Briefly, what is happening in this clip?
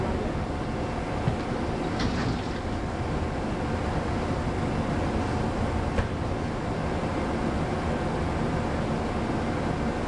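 Steady mechanical rumble of rail equipment as Auto Train car transporters roll slowly toward the coupling, with a couple of small clicks.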